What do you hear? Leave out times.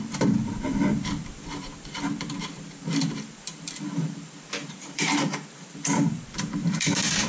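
Hard plastic holster and small mounting parts being handled and taken apart on a wooden workbench: irregular clicks, knocks and scraping as the belt loops come off and pieces are set down on the wood.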